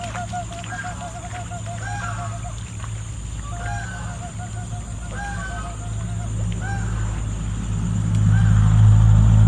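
Chickens clucking in runs of quick repeated calls, several times over. A low rumble grows louder about seven and a half seconds in.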